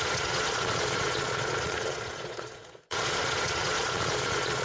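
Pan of onion sauce sizzling and bubbling on the stove as chicken broth is ladled in. The sound fades and cuts off about three seconds in, then starts again at once.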